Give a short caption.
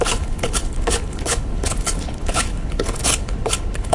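Knife whittling a wooden pole.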